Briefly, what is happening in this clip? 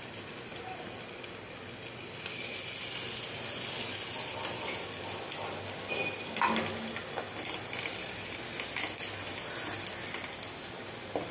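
Jalebi batter frying in hot oil in a kadai as it is piped in: a steady high sizzle with scattered crackles and pops.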